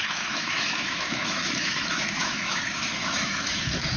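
Audience of students and parents applauding in a school hall: a dense patter of many hands clapping, with a low bump near the end.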